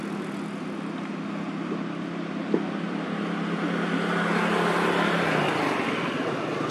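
Motor vehicle engine humming steadily, stopping about two-thirds of the way in, over a wash of road or engine noise that swells in the middle and again near the end.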